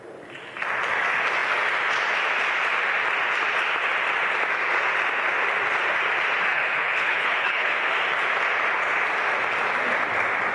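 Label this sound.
applause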